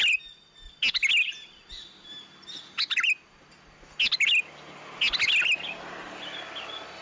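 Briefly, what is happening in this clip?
Sooty-headed bulbul (kutilang) calling loudly.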